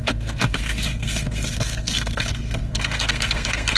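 Two sharp clicks about half a second apart, then a plastic Myprotein shaker bottle being shaken to mix pre-workout, a dense rattling that grows stronger about two and a half seconds in.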